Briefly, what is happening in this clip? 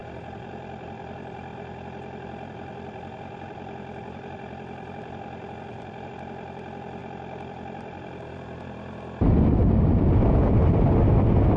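Kawasaki Z1000 inline-four being ridden.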